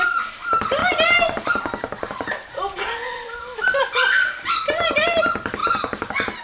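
Pointer-mix puppies whining and squealing with short, high, wavering cries as they crowd around a shallow metal feeding pan, over a steady patter of small clicks from eating.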